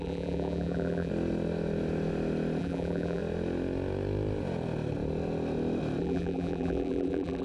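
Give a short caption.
A minibike's small single-cylinder four-stroke engine running under load at road speed, its pitch rising and falling again and again as the throttle is opened and eased off.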